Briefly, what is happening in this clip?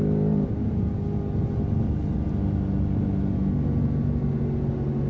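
2018 Ford Mustang GT's 5.0-litre V8 heard from inside the cabin, opened up in third gear on the highway.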